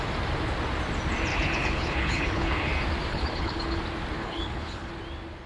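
Outdoor ambience with birds calling: three short calls in a row about a second in and scattered small chirps, over a low steady rumble, fading out at the end.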